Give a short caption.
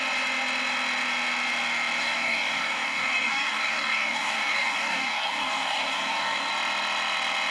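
Suzuki Gladius's V-twin engine running under way on a ride, its pitch rising and falling with throttle and gear changes.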